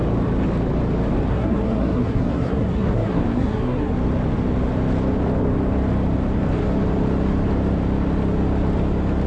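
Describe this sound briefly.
ATV (four-wheeler) engine running at a steady pitch as it is ridden along, heard from the rider's seat.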